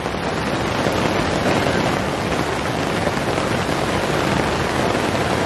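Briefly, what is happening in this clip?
Heavy rain pouring down steadily onto the ground and into standing puddles.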